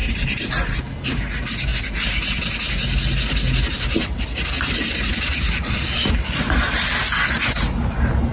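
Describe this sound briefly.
Felt-tip marker scribbling back and forth on paper, colouring in a cut-out ear: faint, quick scratchy strokes.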